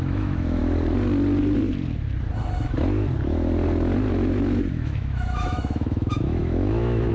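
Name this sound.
dirt bike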